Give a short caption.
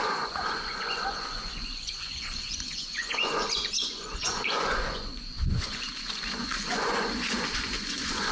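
Footsteps through dry grass and heavy breathing of a person moving on foot, with a steady high insect drone behind.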